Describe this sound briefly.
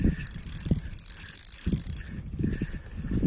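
Spinning reel cranked in while playing a hooked carp: the reel's gears click and whir, with short knocks from handling the rod.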